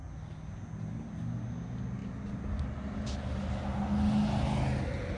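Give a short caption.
Outdoor road-traffic noise: a steady low rumble.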